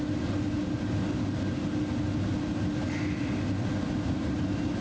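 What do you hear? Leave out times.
Airport terminal shuttle train running, heard from inside the car: steady running noise with a constant low hum.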